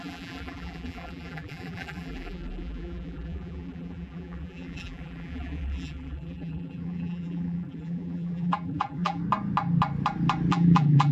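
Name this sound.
welding arc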